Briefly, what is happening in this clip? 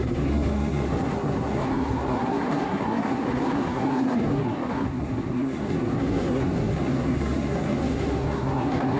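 Electric dough sheeter running steadily, its motor and rollers humming as bread dough is passed back and forth between the rollers, with a few sharp knocks along the way.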